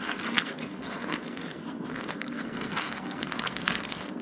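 Thin disposable plastic gloves crinkling, with small scrapes and clicks of a plastic bench scraper cutting through soft pastry dough onto a silicone mat: a light, continuous crackle of many small ticks.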